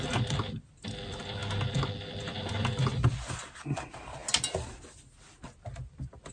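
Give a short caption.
Electric sewing machine stitching through a faux leather panel with a layer of headliner foam beneath it, basting the foam in place.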